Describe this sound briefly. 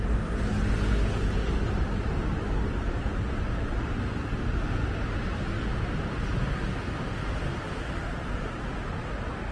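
Steady city street traffic: cars and other vehicles passing, with a constant low rumble. It swells slightly a couple of times as vehicles go by nearer.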